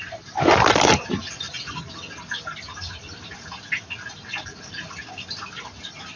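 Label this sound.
camera handling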